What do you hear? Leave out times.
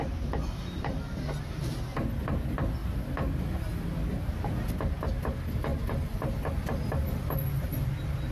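Meat cleaver chopping roast pork belly on a round wooden chopping block.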